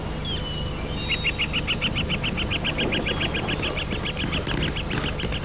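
A bird singing: a short chirp, then a fast, even trill of high notes, about ten a second, that fades toward the end. A few faint clicks sound in its later part.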